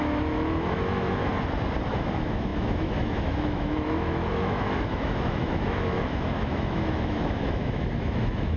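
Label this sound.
car engine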